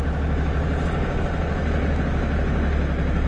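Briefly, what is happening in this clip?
Truck's reversing alarm giving a steady run of short high beeps over the diesel engine's low running.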